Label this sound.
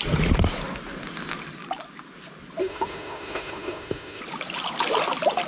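insects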